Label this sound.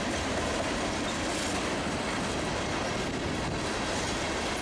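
freight train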